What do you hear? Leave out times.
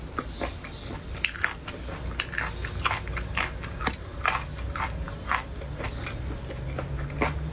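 Close-miked mouth sounds of chewing and biting braised chicken feet and other lu wei offal, with frequent sharp crunchy clicks throughout.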